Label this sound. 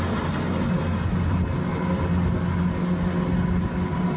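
combine harvester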